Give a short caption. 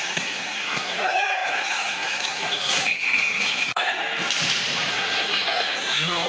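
Ball hockey play in an indoor arena hall: many overlapping voices of players and spectators shouting and calling out, with scattered sharp clacks of sticks and the ball hitting the floor and boards.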